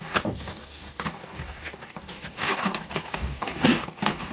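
Handling noise of a small box being opened and plastic speaker adapter rings taken out: scattered rustles and light clicks, busiest from about two and a half to four seconds in.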